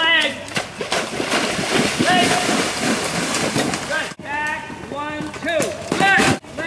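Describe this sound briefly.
Indistinct voices that no words can be made out of, over steady outdoor background noise.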